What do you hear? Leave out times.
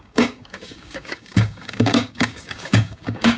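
Hard plastic parts of a Dyson DC41 cyclone assembly clicking and knocking as they are handled and fitted back together while a spring is worked back into place.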